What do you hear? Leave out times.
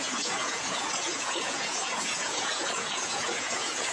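Light rain falling: a steady hiss with scattered small ticks of drops.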